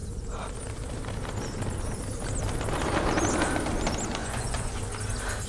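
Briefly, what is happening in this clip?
A swarm of bats.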